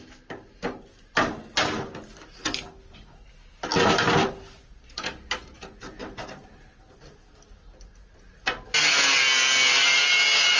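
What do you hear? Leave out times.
Workshop tool noise: a string of short clicks and knocks.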